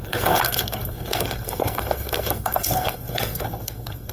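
Rubber grommet on an accessory cord being forced by hand into a hole in a motorcycle's plastic bodywork: scattered sharp clicks and rubbing of rubber on plastic, about half a dozen clicks spread over the few seconds.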